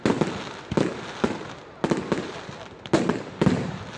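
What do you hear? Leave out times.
Firework display.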